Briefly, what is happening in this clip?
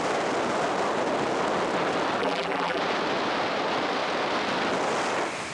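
Steady rushing wind noise from driving with a car window open.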